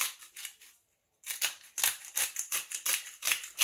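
Black peppercorn grinder being twisted over a bowl of vegetables: a quick run of sharp grinding clicks, about four a second, with a brief pause about a second in.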